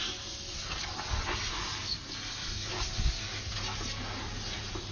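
Compressed-air blow gun hissing as it blows out a motorcycle crankcase half, the hiss wavering in strength.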